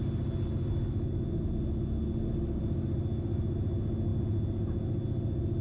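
A boat's engine running steadily under way, a constant drone with a thin high whine above it, mixed with the rush of the wake and wind.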